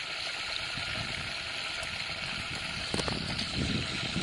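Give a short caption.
Water sloshing and trickling as green onions are rinsed and rubbed by hand in a plastic basin of water.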